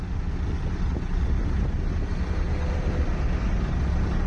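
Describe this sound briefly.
MAN TGS 26.480 truck's straight-six diesel engine idling steadily.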